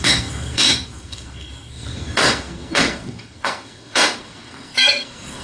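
Heavy butcher's cleaver chopping a goat head on a wooden log chopping block: about seven sharp, unevenly spaced blows, the last one near the end with a brief metallic ring.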